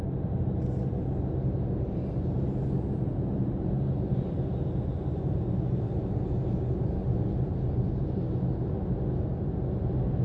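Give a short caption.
Steady low rumble of tyre and engine noise inside a car cruising at highway speed.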